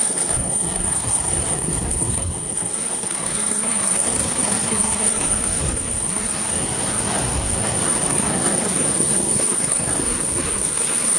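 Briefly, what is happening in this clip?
AgustaWestland AW139 twin-turbine helicopter passing low and close overhead.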